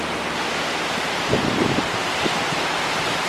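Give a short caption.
Steady wash of ocean surf and wind.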